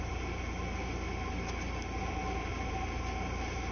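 Steady mechanical hum of room machinery: an even drone with a faint high tone running through it. A few faint ticks of oracle cards being handled about two seconds in.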